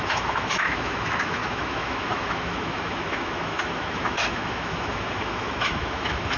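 Small clicks and taps of a torch's reflector cup and clear plastic lens being handled, scattered irregularly over a faint steady hiss; the sharpest click comes a little past the middle.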